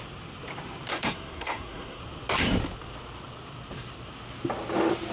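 Wooden interior door of a travel trailer being handled: a few light clicks of the latch, one loud knock about two and a half seconds in, then a short rubbing creak near the end.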